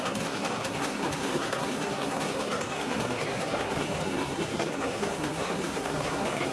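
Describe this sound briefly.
1911 McLaren steam road locomotive driving along under steam, a steady mechanical running noise.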